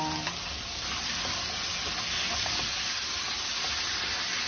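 Sliced onion, carrot and radish sizzling in oil in a nonstick frying pan while chili-paste sauce is stirred through them with a wooden spatula. The sizzle is a steady hiss that grows a little louder about a second in.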